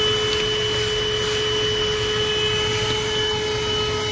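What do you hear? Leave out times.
Voroly 12 V handheld car vacuum cleaner switched on.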